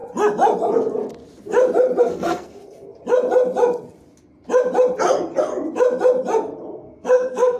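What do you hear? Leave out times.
Shelter dogs barking repeatedly in the kennels.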